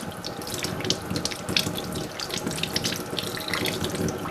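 Kitchen tap running into a stainless steel sink while a gutted rockfish is rinsed under the stream by gloved hands. The steady flow is broken by irregular splashing and spattering as the water hits the fish and the steel, with a brief lull near the end.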